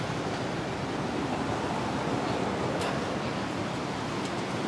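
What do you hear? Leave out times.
Steady road-traffic noise from a city street.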